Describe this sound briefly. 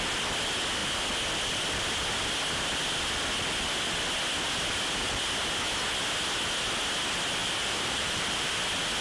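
Loud, steady wind noise rushing over the camera microphone on a motorcycle at motorway speed, without a break.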